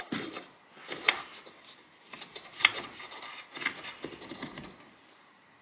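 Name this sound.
metal parts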